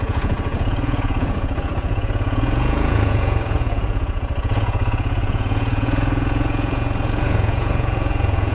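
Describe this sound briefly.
Royal Enfield Himalayan's single-cylinder engine running steadily at low speed on a dirt track.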